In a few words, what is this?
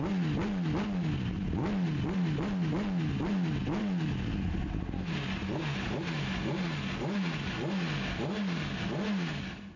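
motorcycle engine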